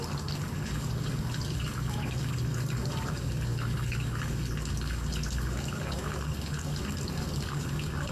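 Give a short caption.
Water trickling and dripping into a horse's water tub, with scattered small drips over a steady low hum.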